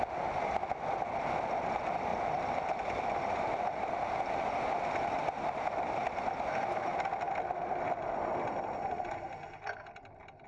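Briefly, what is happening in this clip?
Unpowered soapbox car rolling fast down an asphalt course.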